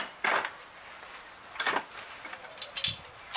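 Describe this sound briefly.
Irregular sharp knocks and clicks from tools and wooden boards being handled, with short scraping sounds in between.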